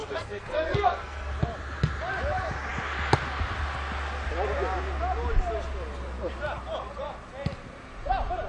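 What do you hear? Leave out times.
Players' voices shouting and calling during a mini-football match, with the thuds of the ball being kicked now and then.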